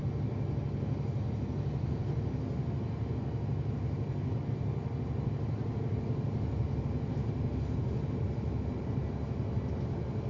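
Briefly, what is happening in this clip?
Cummins ISL9 diesel engine of a NABI 40-ft transit bus, heard from on board with a steady drone as the bus runs.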